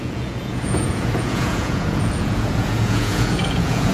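Steady low rumble of background road traffic.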